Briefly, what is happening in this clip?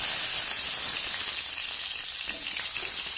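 Salted eggplant pieces sizzling in hot mustard oil in a frying pan: a steady, loud hiss.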